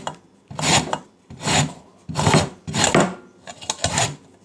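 A lemon rubbed on a hand grater to take off the zest: a dry scrape with each stroke, about eight strokes at a steady, even pace.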